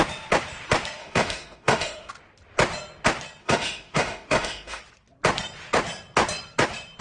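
Replica M1862 .58-calibre Gatling gun being hand-cranked, firing a steady string of single shots at about two and a half a second. The string has two brief pauses, about two and a half seconds in and again between four and a half and five and a half seconds in.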